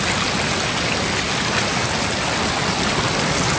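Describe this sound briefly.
Steady rush of running water, with a few faint clicks.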